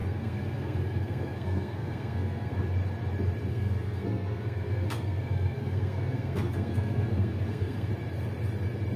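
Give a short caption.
Steady low rumble of a passenger train running along the track.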